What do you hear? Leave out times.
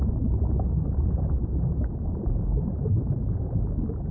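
Muffled underwater ambience: a low, rumbling wash of water noise.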